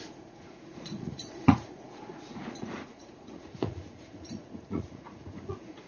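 Corgi nosing and pawing a rugby ball across carpet: scattered soft knocks and thumps at irregular intervals, the loudest about one and a half seconds in.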